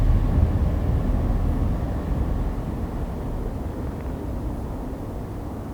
Berlin: Vermessungspunkt Friedelstraße / Maybachufer - Klangvermessung Kreuzkölln ::: 16.12.2010 ::: 01:27
Berlin, Germany, 16 December 2010